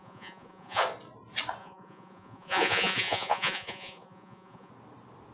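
Clear plastic packaging of a diamond painting kit crinkling and rustling in several short bursts, the longest and loudest about two and a half seconds in.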